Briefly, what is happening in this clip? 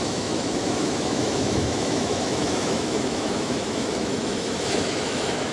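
Ocean surf: waves breaking and washing in a continuous rush.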